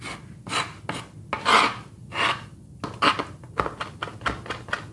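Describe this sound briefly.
Chef's knife chopping fresh herbs on a plastic cutting board.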